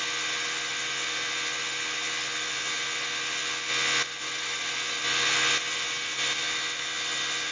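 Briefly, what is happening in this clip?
Paint spraying over a car hood.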